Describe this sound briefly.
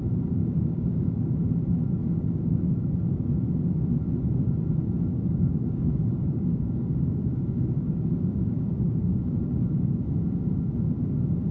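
Steady rumble of an aircraft in flight, heard from inside the cabin, with a faint steady hum above it.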